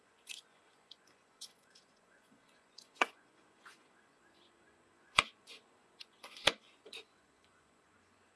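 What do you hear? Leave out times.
Kitchen knife slicing through firm fruit flesh onto a wooden chopping board: irregular sharp knocks as the blade strikes the board, a dozen or so.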